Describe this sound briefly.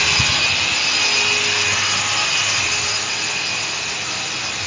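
Electric polisher running steadily while buffing a golf cart's paint: a steady hiss with a faint whine, gradually growing fainter.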